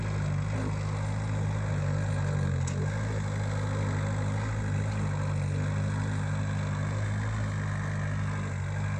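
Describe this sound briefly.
Elpol K1 mini tractor's swapped-in 1.4 litre VW Polo diesel engine running steadily under load as it tows a trailer of firewood.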